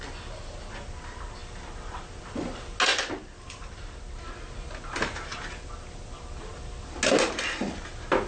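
Scattered knocks and rattles of small parts and tools being handled on a wooden workbench during disassembly of a small generator. The two loudest come about three seconds in and seven seconds in.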